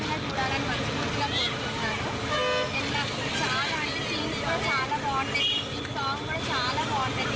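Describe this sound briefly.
A woman talking over street traffic noise.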